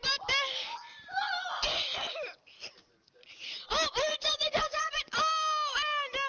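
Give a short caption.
Children's high-pitched voices yelling and squealing in short wavering cries.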